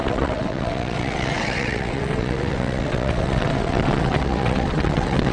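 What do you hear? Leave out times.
Go-kart motor running hard on a lap, heard from the driver's seat.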